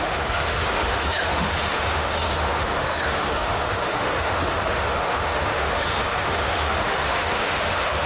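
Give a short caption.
Shallow stream running over a stony bed: a steady rush of water.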